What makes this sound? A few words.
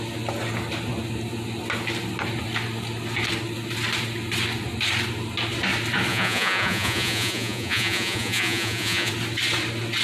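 stirring spoon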